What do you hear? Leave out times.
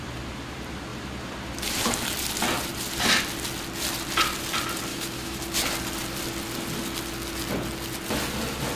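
Seasoned wild greens being squeezed and rubbed by gloved hands in a bowl, a wet squelching and rustling, with scattered kitchen clatter and knocks over a steady low hum.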